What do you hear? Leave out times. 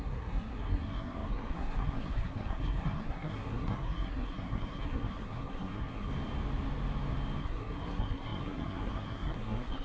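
JR East E501 series electric train with a Toshiba IGBT-VVVF inverter and MT70 traction motors, heard from inside the motor car while powering hard at high speed toward 120 km/h. A steady inverter and motor whine sits over the continuous rumble of wheels on rail.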